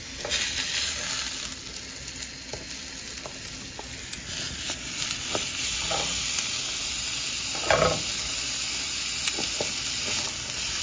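Meat-stuffed arayes breads sizzling on a hot ridged grill plate as fat from the ground-meat filling fries out into the bread. A few short taps come from the tongs turning them.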